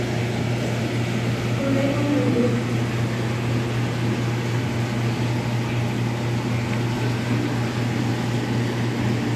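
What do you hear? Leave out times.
Steady low hum with a constant hiss from running aquarium equipment such as a pump and filter, unchanging throughout.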